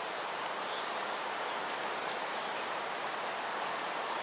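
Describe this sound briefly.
Steady insect chorus: an unbroken high-pitched shrilling with a still higher band above it.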